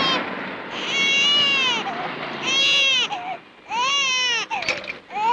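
An infant crying in about five separate high-pitched wails, each under a second long, rising and then falling in pitch.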